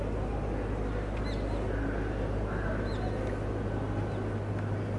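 Steady outdoor background noise over a constant low hum, with a few short, high bird chirps, about one and a half seconds in and again around three seconds in.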